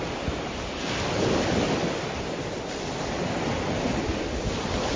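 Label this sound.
ocean waves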